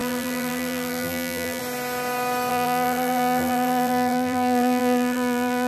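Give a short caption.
CNC router spindle running at a steady pitch while its bit cuts grooves into a wooden door panel.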